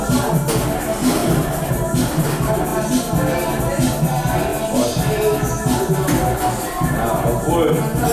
Altenessen - Nord, Essen, Deutschland - stauder klause
Essen, Germany, 19 July 2014, 23:30